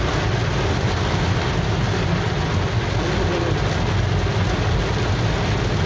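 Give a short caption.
Heavy rain beating on a car's roof and windscreen, heard from inside the moving car over the low, steady rumble of its engine and tyres on the wet road.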